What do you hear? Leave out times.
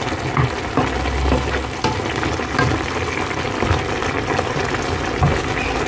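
Wooden spatula stirring chicken wings and pork pieces in a nonstick pan, giving a handful of light knocks against the pan over a steady low sizzle of the meat simmering in a little water.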